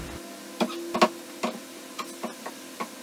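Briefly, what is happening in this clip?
A hammer tapping a pry bar set behind an old wooden ledger board to work it off the wall: about ten sharp, irregular knocks.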